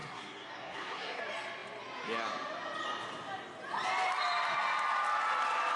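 Volleyball rally in a gymnasium: the ball being struck with sharp slaps, spectators' voices throughout. About four seconds in, the crowd breaks into loud sustained shouting and cheering.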